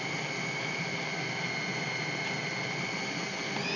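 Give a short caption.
Electric food processor motor running continuously, mincing raw chicken and vegetables into a fine meatball paste.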